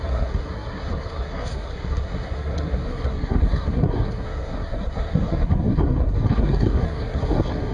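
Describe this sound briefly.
CSX diesel-electric freight locomotives idling.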